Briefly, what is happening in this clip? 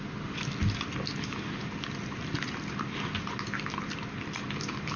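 Pembroke Welsh corgi chewing and crunching pieces of deer bone, with irregular crunches and clicks in short clusters.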